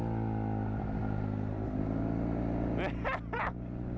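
Engine drone of a Yamaha maxi-scooter at a steady cruising speed, heard from the rider's mounted camera, its pitch easing slightly at the start and then holding even. A few short chirping sounds about three seconds in.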